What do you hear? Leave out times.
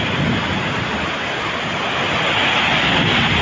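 Small waves washing onto a sandy shore, with strong wind buffeting the microphone in gusts.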